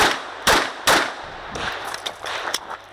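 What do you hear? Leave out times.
Glock 34 9mm pistol fired in fast strings.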